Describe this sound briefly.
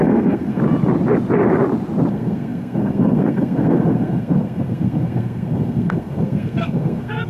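Wind buffeting the microphone, with distant players' voices calling across a cricket field and a few sharp knocks.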